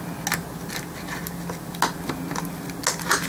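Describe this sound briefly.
Craft knife cutting through cardboard on a cutting mat.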